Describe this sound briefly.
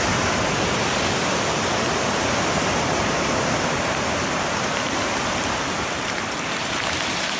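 Small surf washing in and out over a shell-covered shoreline: a steady wash with several swells.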